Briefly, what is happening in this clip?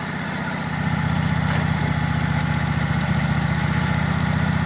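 Gasoline engine of a Wood-Mizer LT15 bandsaw sawmill running steadily.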